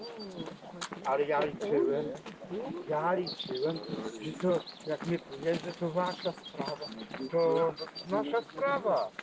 Hill park, Przemyśl, Poland - (110 BI) Eavsedropping Easter story
Binaural recording of two persons talking about Easter family encounters. The story doesn't contain any details about its actors, making it pretty absorbing, while being unharmful to its participants.
Recorded with Soundman OKM on Sony PCM D100